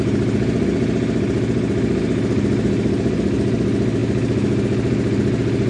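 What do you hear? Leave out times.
Husqvarna 701's single-cylinder four-stroke engine idling steadily while still cold.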